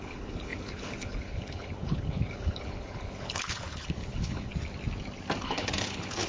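A small piau fish released over the side of an aluminium boat into the river, with water trickling and a sharp splash about three and a half seconds in as it goes back in, then more splashing around five and a half seconds in.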